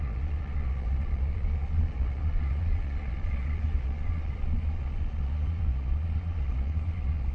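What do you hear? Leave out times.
Steady low rumble with faint steady hums higher up, from a large container ship under way in the harbour and the lit container terminal beyond it.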